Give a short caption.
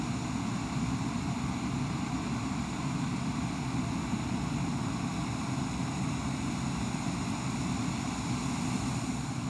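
Boeing 727's Pratt & Whitney JT8D turbofan engines running at ground idle, a steady rushing noise with a thin high whine.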